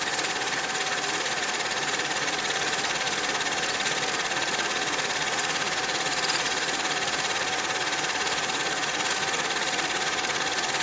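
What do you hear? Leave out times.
Steady machine whirr and hiss with a constant high-pitched whine.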